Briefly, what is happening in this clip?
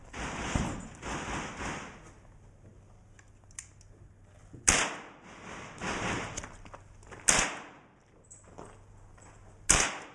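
AR-15-style rifle firing slow, deliberate single shots.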